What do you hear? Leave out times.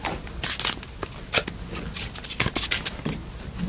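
Tarot and oracle cards being handled and dealt out one by one onto a table: an irregular run of short card snaps, flicks and slides.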